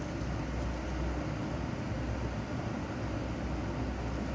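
A steady low hum with an even hiss over it, from a running fan.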